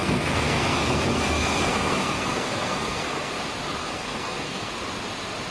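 Passenger coaches of a locomotive-hauled intercity train rolling past on the platform track. The rumble of wheels on rail, with a faint ringing from the rails, fades gradually as the train draws away, then cuts off abruptly near the end.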